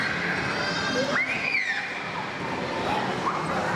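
Busy hubbub of children's voices, with one high squeal that rises and falls about one and a half seconds in.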